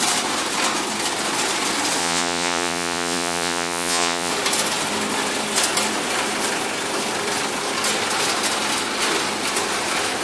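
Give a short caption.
Betel nut cutting plant running: electric motors and a belt-driven cutter make a loud, continuous machine noise, with a dense clatter of sharp clicks from the nuts being cut and shaken.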